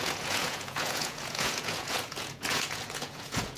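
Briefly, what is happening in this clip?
Plastic poly mailer bag and the shirt's clear plastic wrapping crinkling and rustling irregularly as they are handled and pulled apart.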